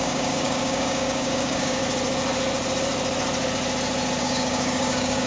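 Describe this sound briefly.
Steady hum of a running motor or engine.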